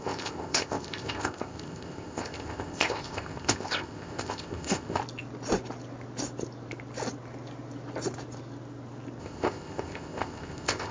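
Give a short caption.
Close-miked chewing of a live mud octopus, its tentacles still hanging from the mouth.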